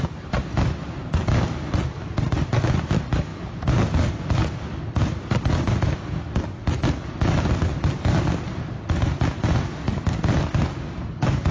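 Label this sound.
fireworks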